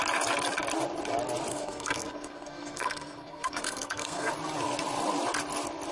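Brush scrubbing a diecast model car's body and chassis in a tub of water, working loosened paint off, with rubbing swishes and a number of sharp clicks as the small parts knock about, over a steady low hum.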